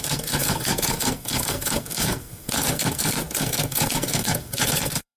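Typewriter keys typing in a rapid run of clicks, with a brief pause about halfway, stopping a little after five seconds in.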